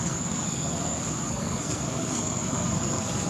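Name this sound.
motor vehicle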